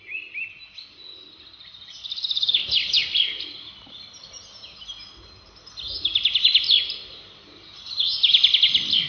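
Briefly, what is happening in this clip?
A small bird chirping in quick high trills, in three or four bursts with short chirps between them.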